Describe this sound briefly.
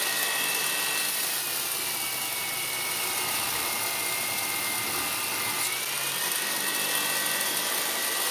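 Compact 2x42 belt grinder driven by a servo motor, its abrasive belt grinding the edge of a 3/16-inch mild steel plate: a steady whine over a hissing grind. The whine rises in pitch and sinks back several times.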